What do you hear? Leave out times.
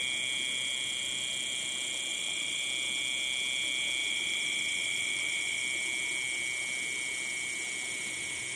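A chorus of night insects trilling steadily and high-pitched in several overlapping pitches, with a faint low hum underneath.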